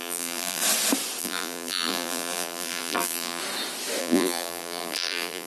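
Scattered handling noises: soft rustles with a few sharp taps or knocks, the sharpest about two and a half seconds in.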